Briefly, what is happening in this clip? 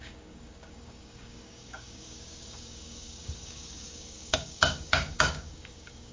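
Small hammer striking a punch to drive a steel roll pin into a stainless steel AR-15 gas block, pinning the gas tube in place: a quick run of about seven sharp taps.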